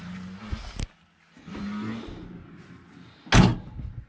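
Rear cargo door of a van being shut: handling and scraping sounds, a sharp knock about a second in, and a loud slam near the end.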